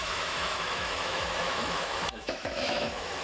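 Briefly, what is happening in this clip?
Watery onion juice poured into hot olive oil in a pot, sizzling and bubbling steadily.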